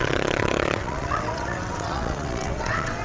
Speech > Conversation / Crowd
Women Argue In Street
Women argue. Record use iPhone 7 Plus smart phone. 2026.01.22 17:15